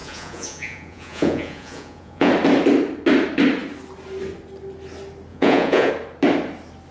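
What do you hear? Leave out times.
Thick wet acrylic paint being smeared and scraped across a flat painting surface by hand. There are several rough, wet scraping strokes.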